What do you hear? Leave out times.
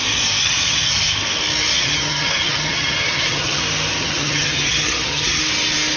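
Corded angle grinder running at a steady pitch while grinding rust off the steel chassis rails of a horse trailer.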